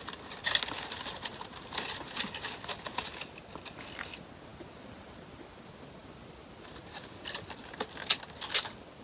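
Light rustling and small clicks and taps of craft decorations being handled and set in place, a run of them at first, a lull, then a few more near the end.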